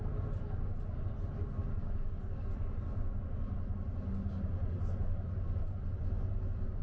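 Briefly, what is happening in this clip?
Bus running along the road, heard from inside the cabin: a steady low rumble of engine and tyres.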